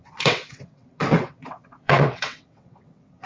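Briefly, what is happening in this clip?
Hands handling and opening a cardboard trading-card box on a glass counter.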